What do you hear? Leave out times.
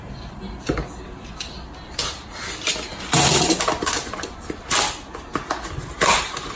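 Hands opening a cardboard product box and handling the packing foam inside: scattered taps, clicks and rustles.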